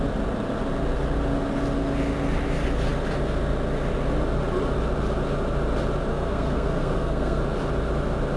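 Mercedes-Benz Citaro G C2 articulated bus's engine idling steadily while the bus stands still, a low even rumble.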